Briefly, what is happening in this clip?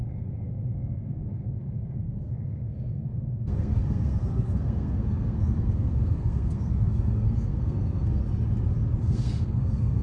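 Steady low cabin rumble inside an Airbus A350-900 airliner.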